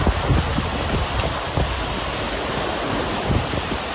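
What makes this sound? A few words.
wind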